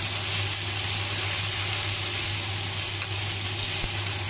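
Salmon fillets sizzling steadily in a non-stick frying pan, frying in their own fat with no oil added. A steady low hum runs underneath, and there is a single light tap about four seconds in.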